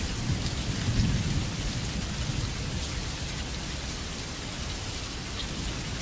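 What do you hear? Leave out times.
Steady heavy rain falling on a wet surface.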